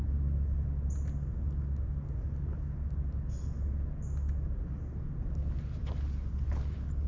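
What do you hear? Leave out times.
Outdoor ambience with a steady low rumble, scattered soft footsteps and clicks, and about six brief high chirps spread through it.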